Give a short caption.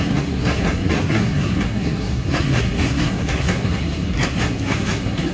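Freight cars of a manifest train rolling past close by: a steady, loud rumble of steel wheels on the rails, with frequent clicks and clatter from the wheels and cars.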